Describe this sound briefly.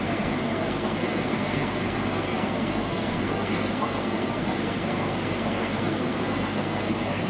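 Air-driven aquarium moving bed filter running: a steady hum from the air pump under the noise of air bubbling up through the ceramic media in the water.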